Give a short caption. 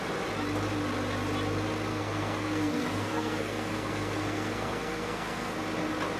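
CASE 770 EX backhoe loader's diesel engine running as the backhoe digs.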